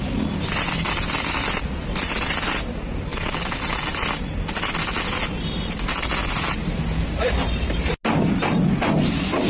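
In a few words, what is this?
welder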